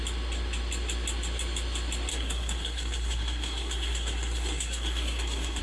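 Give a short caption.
Old film projector sound: the mechanism running with a steady low hum and hiss and a fast mechanical clatter.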